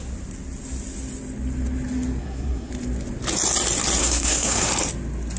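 A rustling, crackling noise lasting about a second and a half, starting a little past halfway, over a low steady hum.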